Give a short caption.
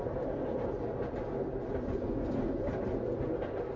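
Tatra T3SU tram running along the track: a steady rumble of wheels on rails and running gear, with faint clicks from the rails.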